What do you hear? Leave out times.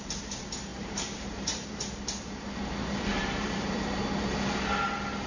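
BC560 toy filling line running: a steady blower hum with rushing air as fibre is blown through the filling nozzle into a plush toy.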